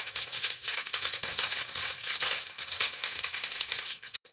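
Chicken pieces shallow-frying in hot oil in a pot: a steady sizzle with dense, rapid crackling and popping, which stops abruptly about four seconds in.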